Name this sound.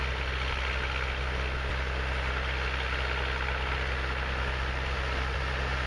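skid steer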